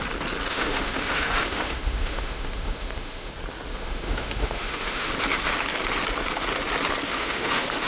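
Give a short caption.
Mountain bike rolling along a dirt forest trail: tyres crackling over dry leaves and the frame rattling over bumps.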